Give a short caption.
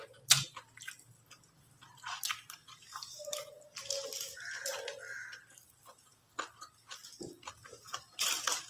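A hand mixing rice on a crinkly paper-and-plastic food wrap, with eating sounds: scattered rustles, crackles and chewing, broken by sharp clicks.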